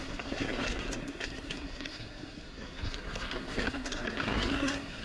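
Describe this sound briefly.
Mountain bike riding over a wet, muddy trail: tyre noise on mud and the bike rattling over rough ground, with many sharp clicks and knocks throughout.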